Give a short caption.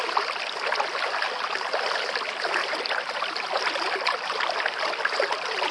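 Steady running water of a stream, an unbroken babbling and trickling with no pauses.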